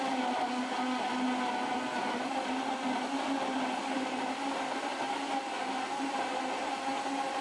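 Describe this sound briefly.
Semak 1380-watt power blender running steadily, its motor giving a loud, constant whine as it blends raw pumpkin chunks and water into a smooth puree.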